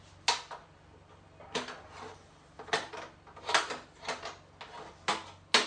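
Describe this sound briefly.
Small adjustable wrench clicking and clinking against a nut and the sheet-metal base of a Vatti electric cooktop as a retaining nut is loosened and taken off.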